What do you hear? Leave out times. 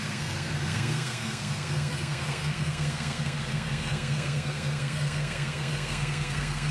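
Engine of a ProCharger-supercharged 1967 Pontiac LeMans idling steadily.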